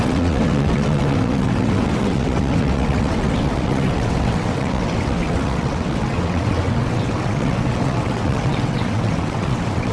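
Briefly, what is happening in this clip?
Water flowing and trickling into a shallow garden pond: a steady, even rush of running water.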